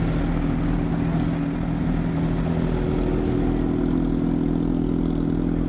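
Kawasaki Ninja H2's supercharged inline-four engine running steadily at low revs, an even note with no revving, heard close from on the bike as it creeps along at walking pace.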